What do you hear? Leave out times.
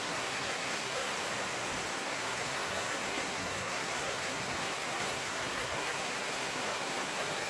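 Rain falling steadily on a street and rooftops: a dense, even hiss that does not change.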